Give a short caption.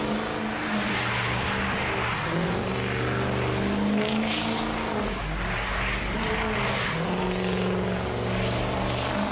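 Car engine held at high revs during a burnout, the revs repeatedly dipping and climbing back, with the hiss of spinning tires.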